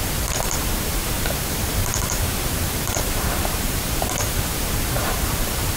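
A few faint computer mouse clicks in short clusters, some as quick pairs like double-clicks, spaced about a second apart, while a folder is picked in a file dialog.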